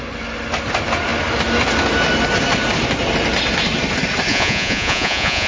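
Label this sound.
diesel train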